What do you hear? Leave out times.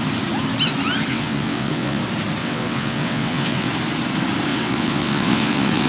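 Outdoor ambience.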